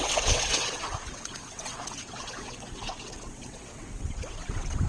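Water splashing and sloshing at the shoreline as a hooked carp thrashes in the shallows, loudest in the first half-second, with low rumbles near the end.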